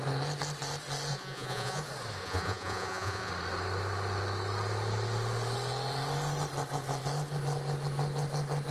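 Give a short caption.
Competition pulling tractor's engine running hard under load as it drags the weight sled down the track.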